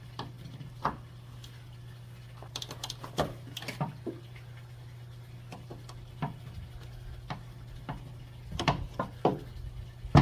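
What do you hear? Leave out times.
Scattered light clicks and knocks from hands working a trunk lid gas strut at its mount.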